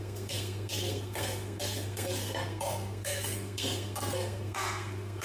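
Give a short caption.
Steel spoon knocking and scraping against a stainless steel bowl and pan as boiled potato is scooped into a pot of boiling gravy.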